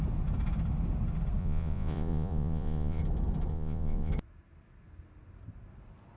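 Road and engine noise of a full-size van driving, heard loud and rumbling from inside the cab. It cuts off sharply about four seconds in, leaving a much quieter outdoor background.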